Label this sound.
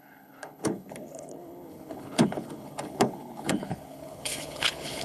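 car interior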